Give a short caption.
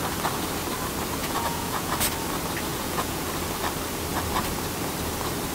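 Fountain pen nib writing on kraft paper: faint scratching and small irregular ticks with each stroke, over a steady faint hiss.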